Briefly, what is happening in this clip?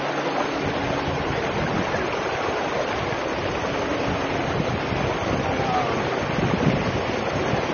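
Steady rush of thermal spring water running down a shallow travertine channel.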